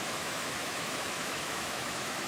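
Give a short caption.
Waterfall cascading down a steep rock face: a steady, unbroken rush of falling water.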